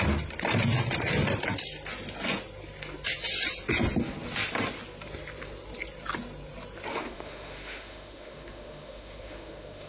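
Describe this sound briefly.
Thick freezer frost being scraped off the freezer wall with a wooden-handled knife.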